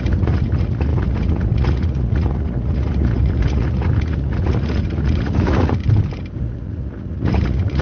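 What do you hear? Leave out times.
Car driving over a cobblestone street, heard from inside the cabin: a steady low rumble of the tyres on the stones with a dense rattle of small clicks.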